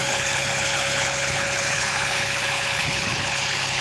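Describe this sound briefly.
Massey Ferguson 260 diesel tractor engine running hard at full power under a heavy load.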